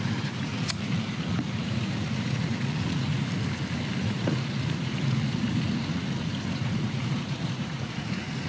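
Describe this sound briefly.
Steady low outdoor rumble with no voices.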